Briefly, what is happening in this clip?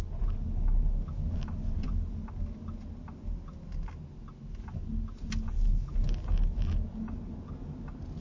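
Audi A4 Avant heard from inside its cabin as it pulls away and drives on: a steady low engine and road rumble that swells as the car moves off.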